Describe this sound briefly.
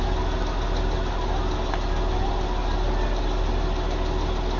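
Blue Bird Vision school bus engine idling steadily, heard from inside at the driver's seat.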